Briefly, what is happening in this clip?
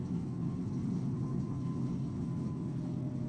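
Hino Poncho small route bus driving at a steady speed, heard from inside the cabin: a continuous low engine and road rumble, with a few faint clicks from the interior.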